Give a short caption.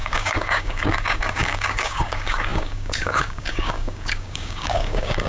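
Close-up crunching and chewing of mouthfuls of green crushed ice, a rapid, irregular run of sharp crunches.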